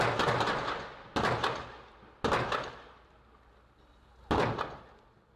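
A series of explosions: five loud, sharp bangs at uneven gaps of one to two seconds, each followed by a rolling echo that dies away over about a second.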